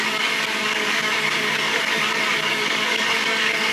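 Kenwood countertop blender running at a steady speed, mixing cinnamon into a smooth liquid smoothie of milk, yogurt and berries.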